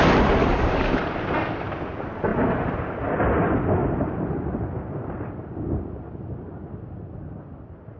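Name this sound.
boom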